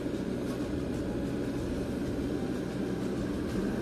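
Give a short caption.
Sunward mini excavator's diesel engine running steadily at an even pitch while the machine digs.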